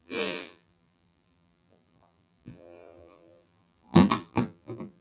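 A quick sharp breath about half a second in and a fainter breath near three seconds. Near the end comes a quick run of four or five loud knocks, as of things being set down on a hard surface.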